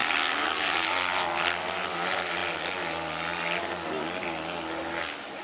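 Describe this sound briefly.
500 cc kart cross buggies racing, several engines revving at high pitch and changing note as they accelerate and shift.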